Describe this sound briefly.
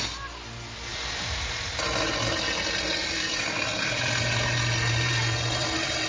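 Handheld electric angle grinder cutting through a tile, with a steady high grinding noise.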